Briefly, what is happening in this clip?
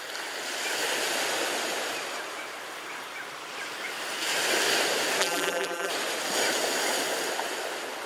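Ocean waves breaking on the shore.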